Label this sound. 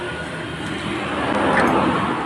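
traffic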